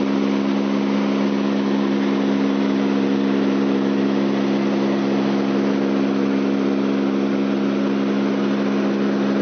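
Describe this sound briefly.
Lockheed L-188 Electra's Allison turboprop engines and propellers running steadily in flight, heard from inside the aircraft as a hum of several steady low tones over a rush of air.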